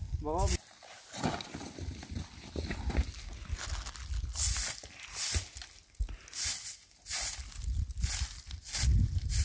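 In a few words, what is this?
broom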